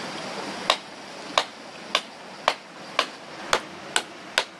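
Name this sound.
knocking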